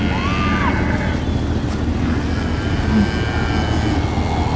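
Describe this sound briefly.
Steers mooing and bawling, many calls overlapping and rising and falling in pitch, over a steady low engine rumble.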